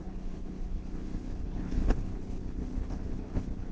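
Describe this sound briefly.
KTM 950 V-twin motorcycle engine running at low revs.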